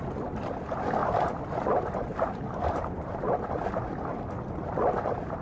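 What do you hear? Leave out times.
Muffled churning and bubbling of water stirred by pelicans feeding at and under the surface, coming in irregular surges.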